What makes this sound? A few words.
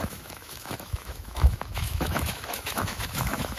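footsteps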